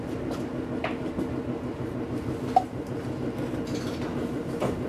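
Train running, heard from inside the front of the car: a steady rumble with a held hum, and a few sharp clicks from the wheels and track, the loudest a little under three seconds in.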